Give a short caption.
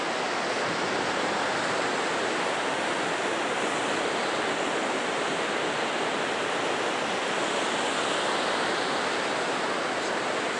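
Heavy surf breaking on a sandy beach: a steady, unbroken rushing of waves.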